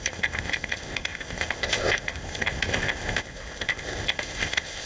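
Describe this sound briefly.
Mountain bike rattling down a rough dirt trail: a continuous dense clatter of clicks and knocks from the bike and its tyres over the ground.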